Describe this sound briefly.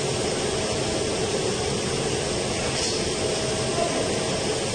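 Steady, unchanging rush and hum of air-conditioning air-handling fans running.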